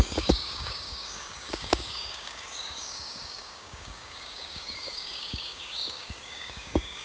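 Songbirds singing faintly in the trees, a thin warbling chatter, with a couple of dog paw steps on the gravel track in the first second and a single sharp tap about seven seconds in.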